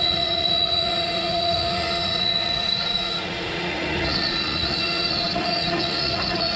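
Avid CNC router's spindle running with a steady high whine as its small bit cuts a profiling toolpath in wood, with rough cutting noise underneath. The sound dips briefly about three seconds in, and the whine comes back at a slightly shifted pitch.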